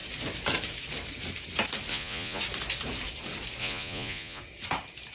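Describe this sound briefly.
Wood and husk fire crackling in a traditional oven, with embers burning both under the oven and on its metal lid: irregular sharp pops and snaps.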